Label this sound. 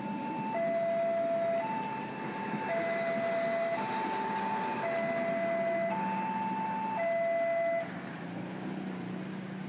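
crossing alarm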